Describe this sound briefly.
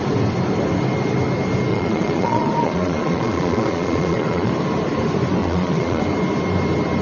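AOKE DCH30 flatbed CNC cutting machine running while it cuts a gasket sheet: a steady, even whir with two faint high steady whines over it.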